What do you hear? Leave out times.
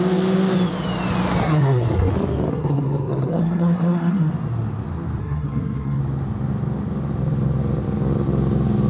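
Turbocharged three-rotor rotary engine with a big street port, in a Mazda RX-7, untuned and on low boost.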